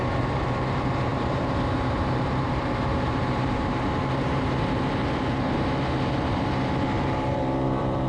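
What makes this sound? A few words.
ATV engine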